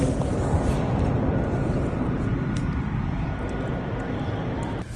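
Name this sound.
traffic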